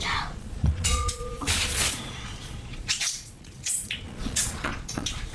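Close-up eating sounds: fingers picking food out of a glass bowl of sauce, with many short clicks, taps and wet handling noises.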